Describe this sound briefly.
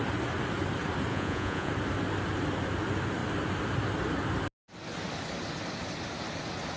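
Fast-flowing flash-flood water rushing steadily, with heavy rain falling in the first part.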